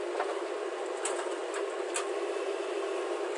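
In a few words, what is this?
machinery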